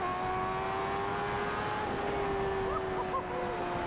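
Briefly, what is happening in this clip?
Kawasaki ZX-10R's inline-four with an aftermarket Akrapovič exhaust, run hard at highway speed. The engine note climbs steadily and drops back sharply at several gear changes, over steady wind rush.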